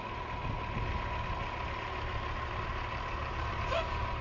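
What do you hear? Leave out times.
Diesel semi truck with a loaded dump trailer approaching, its engine running with a steady low rumble and a thin steady whine.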